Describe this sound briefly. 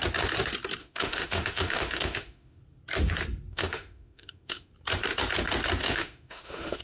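Bennett type-cylinder typewriter being speed-typed.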